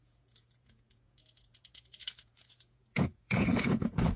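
A plastic action figure being handled and set in place on a figure display. Faint clicks at first, then about three seconds in a loud run of rustles, knocks and scrapes as hands work close to the microphone.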